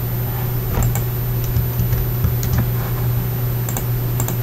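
Computer mouse buttons clicking: a handful of short sharp clicks, several in quick pairs, over a faint steady low hum.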